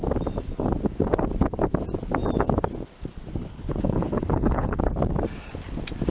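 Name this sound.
wind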